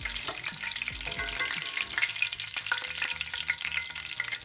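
Vegetable oil frying panko-breaded shrimp in a skillet: a steady sizzle with many scattered pops. The popping has slowed, the sign that the shrimp are nearly cooked.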